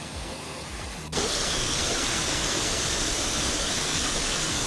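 Waterfall splashing down onto rocks: a steady rushing hiss that suddenly becomes louder and fuller just over a second in.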